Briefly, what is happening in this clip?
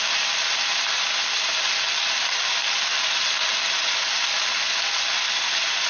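Three thin slices of bacon frying in a nonstick frying pan: a steady sizzle of hot fat with scattered sharp pops and crackles, a few louder than the rest.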